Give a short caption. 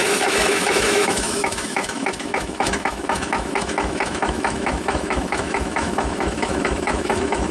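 An electric starter cranks a Cunewalder single-cylinder hopper-cooled diesel with a steady whir.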